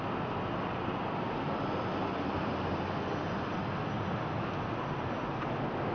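Steady vehicle rumble and road noise, an even roar without a clear engine note.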